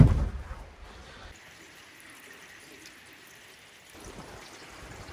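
Steady rain falling, a faint even hiss, after a couple of heavy knocks right at the start.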